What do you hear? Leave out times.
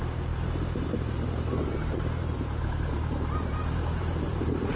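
Engine running steadily close by, a constant low drone.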